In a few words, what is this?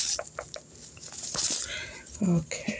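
toothbrush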